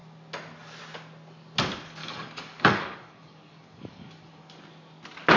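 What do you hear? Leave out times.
Irregular knocks and thumps in a wooden cabin.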